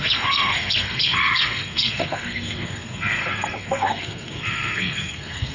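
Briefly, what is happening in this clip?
Domestic geese calling in a flock: a few low nasal honks.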